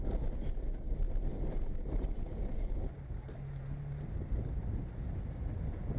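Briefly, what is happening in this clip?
Mitsubishi L300 4WD camper van driving over a heavily corrugated dirt road.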